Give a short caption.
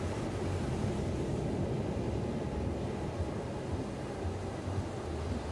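Sea surf breaking and washing up a sandy beach: a steady rushing wash with a low rumble.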